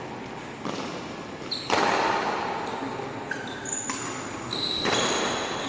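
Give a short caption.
Badminton rally.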